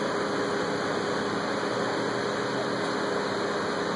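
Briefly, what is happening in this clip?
A steady mechanical drone with a constant hum, unchanging in level throughout.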